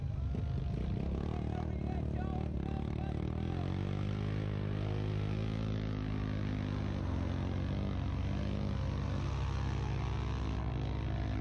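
Big-bore ATV engine, 700cc-plus class, revving hard under load as it churns through deep mud. Its pitch climbs about four seconds in and then holds high and steady.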